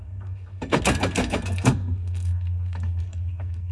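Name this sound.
car engine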